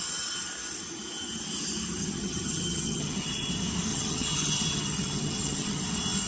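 Steady rushing drone with a faint high whine over it, the sound of a jet turbine running on an airport ramp.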